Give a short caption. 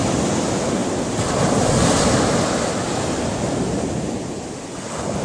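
Small sea waves breaking and washing up a beach.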